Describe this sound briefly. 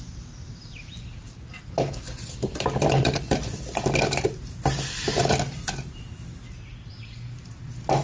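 Food-preparation handling sounds: irregular knocks and clatters, in clusters, as chunks of cut onion, garlic, peppers and tomato are dropped and slid from a wooden cutting board into the plastic bowl of a food processor.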